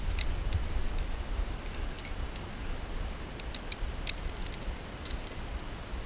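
Aluminium carabiners of a climbing quickdraw clicking and clinking against the bolt hanger and each other as it is clipped on lead. A handful of sharp metallic clicks are spread through, with a quick cluster about three to four seconds in, over a low rumble.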